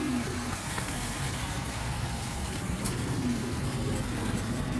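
Pigeons cooing several times from the crates, over a steady low hum and hiss.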